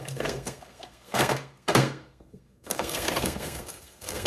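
Paper gift bags rustling as hands dig through them, with a few sharp knocks of boxes being set down on a wooden table in the first two seconds. A steady rustle of paper starts about three seconds in.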